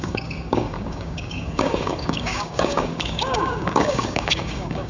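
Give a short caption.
Tennis rally on a hard court: a series of sharp pops from the ball being struck by rackets and bouncing, along with players' footsteps.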